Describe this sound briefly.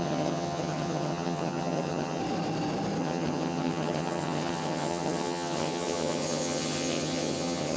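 A JR West 500 Series Shinkansen pulling out of a station and accelerating past along the platform: a steady rumble and hiss of the train rolling by.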